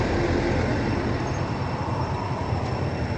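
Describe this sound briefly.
Road traffic, a bus with motorbikes, driving past.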